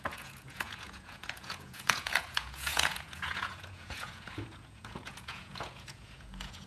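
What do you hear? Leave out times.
Clear plastic face-shield sheet and plastic headband crinkling and clicking as they are handled, in irregular crackles and taps.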